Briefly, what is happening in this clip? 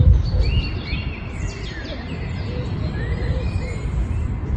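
Several songbirds singing and calling, many short chirps and phrases overlapping, over a steady low background rumble.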